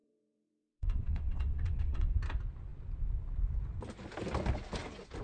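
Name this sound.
folding table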